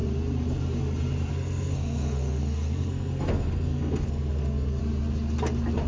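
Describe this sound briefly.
Caterpillar hydraulic excavator's diesel engine running steadily, heard from the operator's cab, while the machine dumps, swings back and digs.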